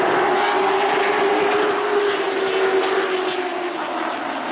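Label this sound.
race cars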